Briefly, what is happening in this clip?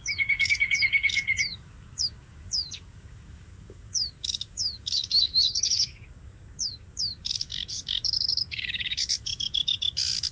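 Eurasian bittern booming.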